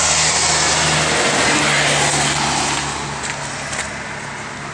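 A motor vehicle going by: a rush of engine and tyre noise that swells to a peak about one and a half seconds in and then fades, over a steady low engine hum.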